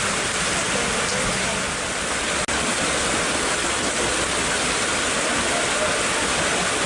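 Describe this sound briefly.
Rain falling on a corrugated metal shed roof and pouring off the eaves: a steady, even rush.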